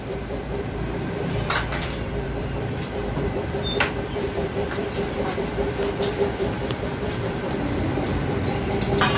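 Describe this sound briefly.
A wooden spatula and eggs knocking against a steel kadai and a steel bowl as fried eggs are lifted out of the oil: a few separate sharp clinks over a steady background hiss.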